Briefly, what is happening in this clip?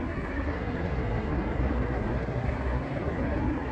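Steady low rumble and hiss of distant city noise outdoors, with no distinct bang.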